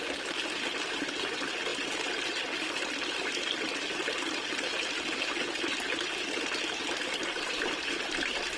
Largo do Dr. José Frederico Laranjo, Castelo de Vide, Portugal - Public Fountain
Stream from ta public fountain, water sounds, birds. Recorded with a AT4025 into a SD mixpre6
14 June 2019